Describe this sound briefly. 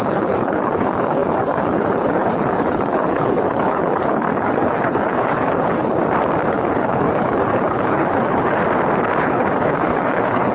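Steady rush of wind over the microphone of a camera on a bicycle riding at about 40 km/h.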